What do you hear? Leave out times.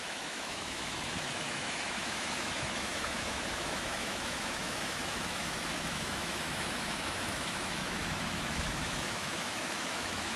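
Small rocky woodland stream rushing over stones in little cascades, a steady wash of water.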